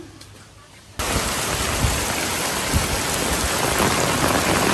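Heavy rain pouring onto a wet paved courtyard, a loud, steady hiss that starts abruptly about a second in after a quiet start.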